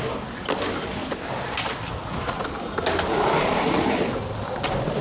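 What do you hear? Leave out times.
Skateboard wheels rolling and carving on the smooth concrete of a pool bowl, a continuous roar that swells as the rider passes close, with several sharp clacks from the board and trucks.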